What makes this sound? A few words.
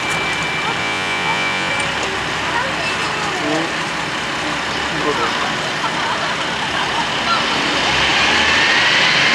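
train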